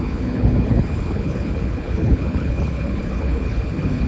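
R62A subway train standing at an elevated platform, its onboard equipment running: a steady hum and rumble with a faint, constant high whine.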